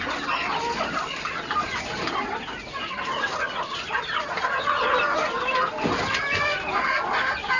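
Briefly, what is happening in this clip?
Flock of backyard gamefowl chickens clucking and calling all at once, a dense continuous chatter of many birds.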